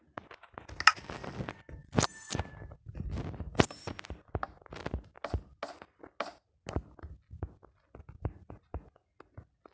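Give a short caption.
Irregular knocks, taps and scrapes of wooden pieces being handled and worked by hand, with a couple of brief ringing clicks.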